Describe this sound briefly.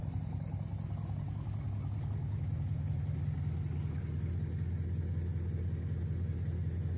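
Rebuilt Chevrolet 350 small-block V8 in a 1990 GMC truck idling steadily, heard close at its open engine bay.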